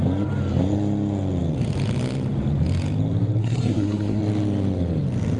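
Several six-cylinder demolition derby car engines running together, revving up and falling back again and again as the cars accelerate and back off, with a few short harsh noises over them.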